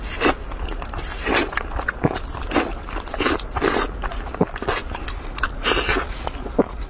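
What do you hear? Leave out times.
Close-miked eating of braised meat on the bone: irregular biting and chewing with sharp clicks and crackles, over a low steady hum.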